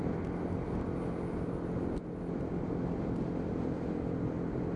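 Lexmoto Venom 125 motorcycle's single-cylinder engine running at a steady cruise of about 40 mph, with wind and road noise on the microphone.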